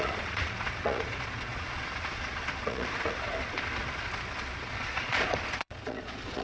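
Stainless steel pot of beef and water heating towards the boil on a stove, giving a steady faint hiss and crackle with a few sharp clicks. The sound cuts out for an instant a little past the middle.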